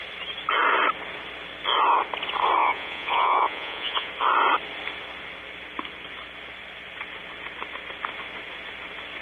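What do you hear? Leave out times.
Barn owls in the nest cavity giving harsh hissing screeches.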